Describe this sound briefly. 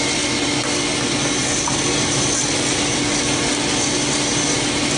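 Vacuum cleaner running, sucking soot and scale out of a boiler's combustion chamber during cleaning.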